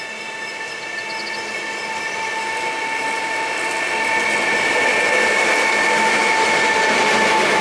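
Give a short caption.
Electric multiple unit 48WEb-023 approaching and passing at speed.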